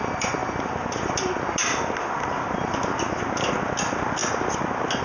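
A hand screwdriver driving long screws through a case fan's mounting holes into a computer case: scattered light clicks of the tip and screws against metal, with one sharper click a little over one and a half seconds in.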